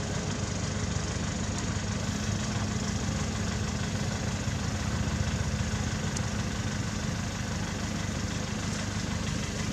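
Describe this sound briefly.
An engine idling with a steady low hum that holds even throughout.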